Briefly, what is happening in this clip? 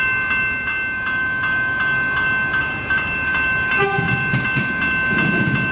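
Railway level crossing bells ringing in a steady, rapidly repeating pulse.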